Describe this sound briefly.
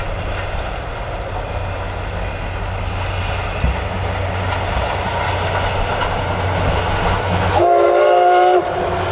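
Steam locomotive C61 20 running past with its train.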